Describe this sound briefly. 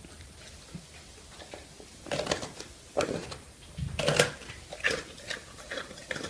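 Cane Corso chewing and gnawing a crusty piece of bread: crunching bites in irregular clusters with quiet gaps between.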